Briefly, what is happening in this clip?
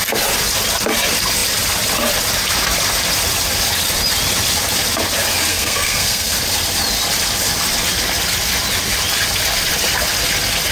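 A cleaver chopping leafy greens on a wooden cutting board.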